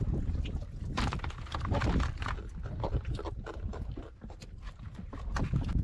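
Wind buffeting the microphone on a small fishing boat, with water sounds and scattered knocks and rustles as a caught trevally is handled and dropped into a plastic basket.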